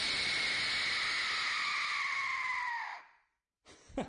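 Skull-shaped 3D-printed resin Aztec death whistle blown hard in one long, loud, terrifying scream-like shriek. It holds steady, then sags slightly in pitch and dies away about three seconds in.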